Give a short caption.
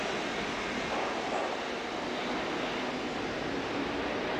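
New York City subway train in a station.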